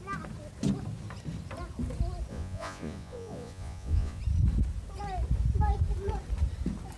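Small wheels and footsteps knocking and rumbling over the boards of a wooden footbridge deck, a rough clip-clop rhythm, with a small child's high voice breaking in now and then.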